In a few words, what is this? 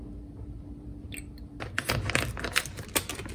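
kitchen utensils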